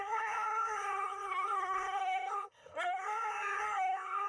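A husky howling: two long howls, each opening with a quick rise in pitch and then held steady, the second starting about three seconds in.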